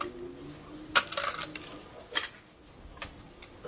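Handling clicks and crinkles of a thin clear plastic bottle: a sharp click at the start, a short crackly cluster just after a second in, then single ticks near the end.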